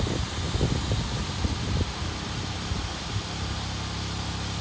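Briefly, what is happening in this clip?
Electric air pump running steadily, blowing air through its hose into an inflatable chamber, with a constant hiss.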